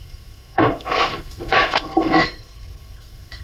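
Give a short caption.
Metal tool parts handled on a bench: light clicks and clinks.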